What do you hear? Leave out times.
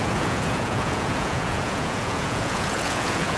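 Sea surf.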